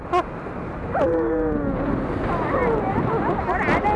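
Steady wind and road noise from a moving motorbike, with a muffled voice talking over it from about a second in.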